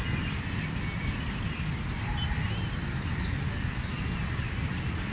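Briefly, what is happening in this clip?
Outdoor ambience: a steady low rumble with faint, scattered bird chirps and short calls over it.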